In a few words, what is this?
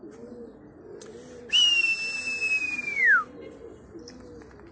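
whistle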